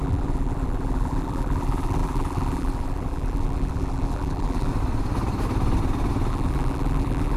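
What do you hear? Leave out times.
Motorcycle engine running steadily while riding through city traffic, with a heavy low rumble of wind on the microphone.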